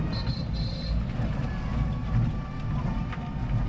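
Ride noise of a three-wheeler rickshaw moving along a rough road: a steady low rumble with rattling. Two short high-pitched tones sound about half a second in.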